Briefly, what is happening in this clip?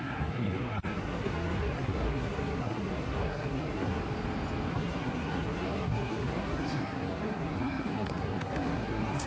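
Airport noise of jet aircraft and apron machinery.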